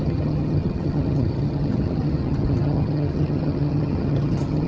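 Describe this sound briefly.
Steady cabin drone of an Airbus A321 taxiing after landing: jet engines at idle and the cabin air system, heard from inside the cabin.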